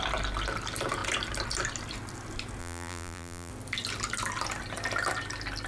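Shaken espresso martini pouring from a metal cocktail shaker into a martini glass, trickling and dripping.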